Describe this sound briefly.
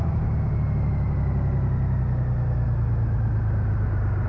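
Honda Gold Wing's flat-six engine running as the motorcycle slows, with a whine that falls in pitch.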